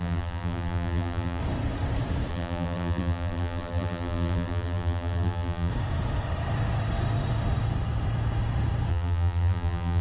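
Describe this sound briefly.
Honda 400X motorcycle's parallel-twin engine running steadily while riding, heard as a constant low rumble with a faint engine pitch that drifts slightly.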